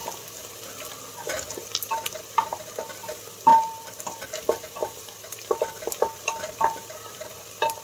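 Wooden spatula stirring and scraping frying onions in an open pressure-cooker pot, knocking irregularly against the metal sides, each knock ringing briefly, over a faint sizzle. The loudest knock comes a little under three and a half seconds in, and the stirring thins out near the end.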